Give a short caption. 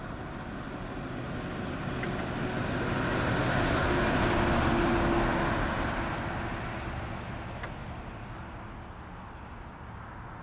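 Highway traffic. A two-trailer tanker semi's diesel engine and tyres fade as it pulls away.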